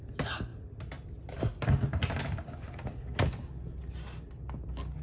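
Handling noise as a camera and tripod are moved and set in place: scattered clicks and knocks, the loudest about one and a half seconds in, over a low steady hum.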